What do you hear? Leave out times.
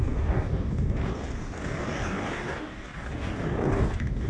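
Wind rushing over the microphone and tyres rolling on a dirt trail as a Haibike AllMtn 3.5 e-mountain bike descends fast, with occasional knocks from the bike.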